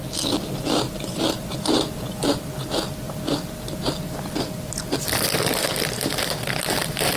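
Someone biting into and chewing crunchy kettle-style potato chips (Zapp's Voodoo): a sharp bite, then crunches about twice a second, with a denser run of crackling over the last two seconds.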